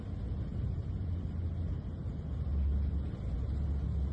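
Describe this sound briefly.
Muddy flash-flood torrent rushing, a loud even roar.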